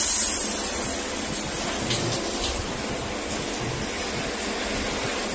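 Water running steadily, an even hiss that starts suddenly just after the beginning.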